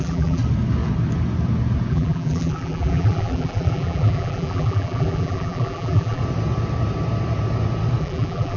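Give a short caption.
1996 Bard 3-ton wall-hung heat pump running steadily in cooling mode: an even low hum from the compressor and fan.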